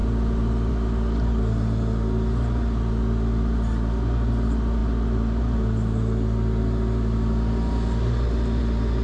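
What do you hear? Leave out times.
Compact excavator's diesel engine running steadily at an even speed.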